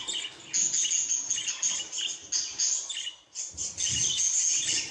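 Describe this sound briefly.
Budgerigar warbling.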